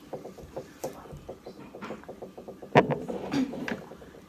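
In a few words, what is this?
cough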